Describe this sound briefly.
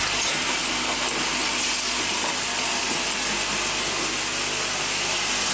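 Automatic assembly and riveting machine running: a steady, even mechanical noise with a few faint hums and an occasional faint click.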